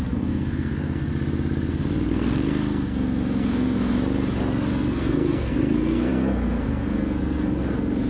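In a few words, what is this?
ATV engine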